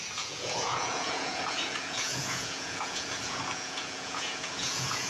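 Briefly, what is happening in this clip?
Automatic packaging machine running.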